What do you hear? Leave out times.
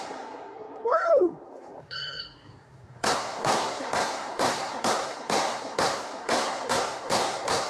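Semi-automatic pistol fired in rapid strings: a quick burst of about a dozen shots, a pause with a short falling whine and a brief ringing tone.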